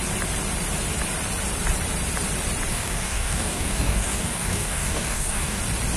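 Steady splashing of water from a row of pond aerator jets spraying up and falling back onto the pond surface.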